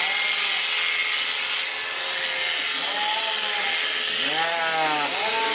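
Electric sheep shears running steadily as they clip through a Babydoll sheep's fleece, with a sheep bleating several times, short wavering bleats, the loudest about four and a half seconds in.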